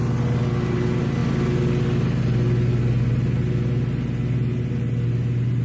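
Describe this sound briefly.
Bob-Cat XRZ Pro RS zero-turn mower's engine running steadily with its deck cutting tall, thick grass.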